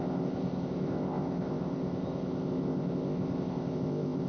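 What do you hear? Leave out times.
JR West 281 series limited express train pulling away from a station platform.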